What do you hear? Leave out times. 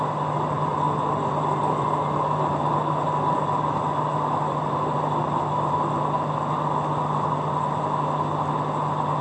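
Aquarium pump running steadily: a constant low hum with a faint high whine over an even hiss.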